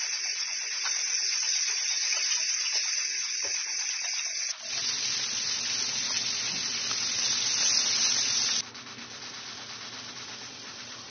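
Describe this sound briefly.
Crab curry sizzling steadily in a frying pan as a loud, even hiss.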